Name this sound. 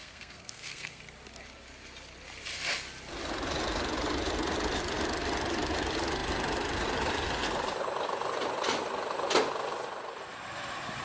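locomotive engine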